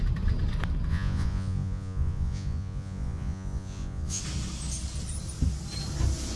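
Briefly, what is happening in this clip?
Solaris Urbino 12 city bus heard from inside: engine and road rumble as it drives and slows.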